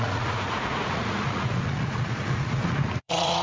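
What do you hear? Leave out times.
BMW E90's N55 turbocharged inline-six with a catless VRSF downpipe, revving and accelerating through the gears so that its exhaust note rises and falls several times, heard from a car driving alongside.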